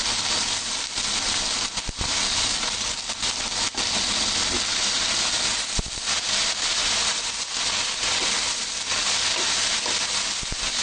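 Kuey teow (flat rice noodles) and bean sprouts sizzling in a hot wok as they are stir-fried with a wooden spatula, with a few knocks of the spatula against the pan.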